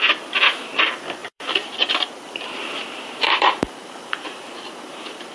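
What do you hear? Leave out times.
Light plastic clicks and knocks as the outer shell of a Seagate GoFlex Desk enclosure is tapped and worked loose from the bare hard drive inside. They are scattered.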